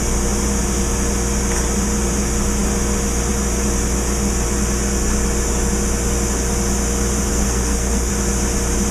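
Steady electrical hum over a faint hiss, unchanging throughout, with a brief short sound just before the end.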